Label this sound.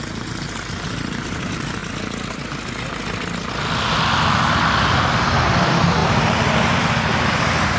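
aircraft engine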